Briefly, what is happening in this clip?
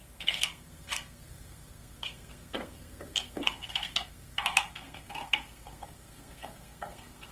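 Ratcheting screwdriver clicking in runs of rapid small ticks as security screws are backed out of a plastic multi-socket adapter housing, pausing between screws.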